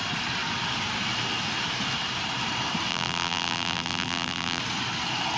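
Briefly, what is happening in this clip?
iRobot Roomba robot vacuum running steadily, its motors and brushes whirring with a faint high whine.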